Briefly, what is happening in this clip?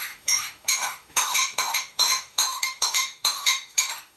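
A metal spoon clinking and scraping against a ceramic soup bowl as the last of the soup is spooned out of the tilted bowl.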